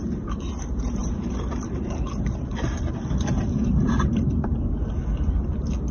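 Close-up chewing and biting of french fries and battered fried food, with scattered small clicks, over a low steady rumble.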